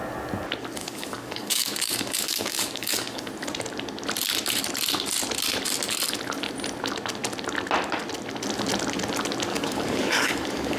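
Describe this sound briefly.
A spatula stirs and scrapes thick tomato sauce in a cast-iron skillet.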